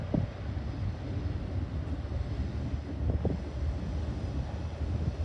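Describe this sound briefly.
Double-stack intermodal freight train rolling across an overpass: a steady low rumble with occasional knocks.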